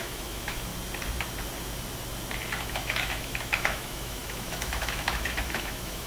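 Computer keyboard typing in short, irregular runs of keystrokes with brief pauses between them, busiest about halfway through and again near the end.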